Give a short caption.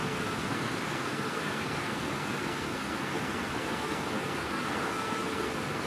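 Christ Genius automatic car wash gantry running over a car: a loud, steady rushing noise with a constant hum that fades out and back in a few times.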